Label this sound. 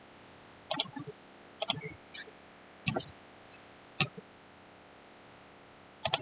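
computer mouse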